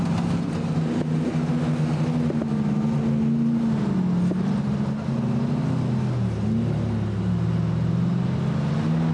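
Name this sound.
car engine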